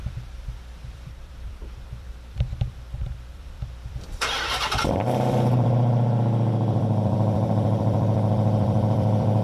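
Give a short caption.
Cold start of a Dodge Challenger SRT Hellcat Redeye's supercharged 6.2-litre Hemi V8, heard at the rear exhausts.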